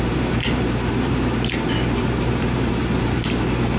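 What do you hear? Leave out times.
Eating rice and pork curry by hand: soft squishing as fingers squeeze and mix the rice, with a few short sharp clicks from chewing and handling the food, over a steady low hum.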